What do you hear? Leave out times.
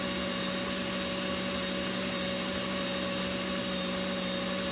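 KitchenAid stand mixer's motor running steadily with a whine as it beats a batter in a stainless steel bowl.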